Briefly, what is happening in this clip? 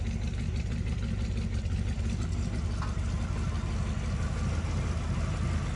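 Engine of a 1965 Shelby GT350 tribute idling steadily through its side-exit exhaust.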